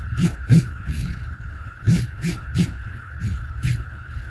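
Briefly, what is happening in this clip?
Windage turret of a Delta Stryker HD 4.5-30x56 rifle scope turned by hand. Its detents give positive clicks in short runs of about four clicks.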